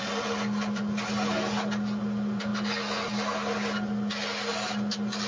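DeWalt scroll saw running with a steady hum while its reciprocating blade cuts through a thin wooden board.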